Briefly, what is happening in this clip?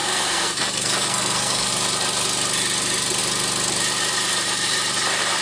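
High-pressure sewer jetter (350 bar, 21 litres per minute) running flat out: a steady engine-and-pump drone under the hiss of water jetting from a 1/4" sewer nozzle through the pipe.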